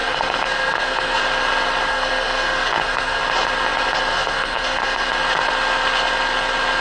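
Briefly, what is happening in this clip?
VEF 202 all-band transistor radio hissing with static through its loudspeaker, with a few steady whistling tones.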